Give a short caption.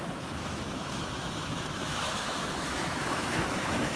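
Ocean surf, with waves breaking and whitewater washing in, swelling louder several times. Wind rumbles on the microphone underneath.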